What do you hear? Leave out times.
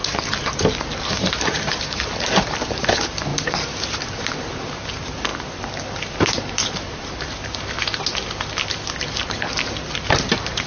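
Pekingese puppy licking and smacking at a Churu lickable treat squeezed from a tube: a steady run of small wet lapping and smacking clicks, a few of them louder.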